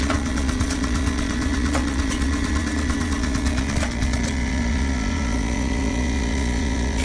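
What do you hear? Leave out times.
Air compressor running steadily with a low hum while a crusher's punch is forced through a desktop hard drive.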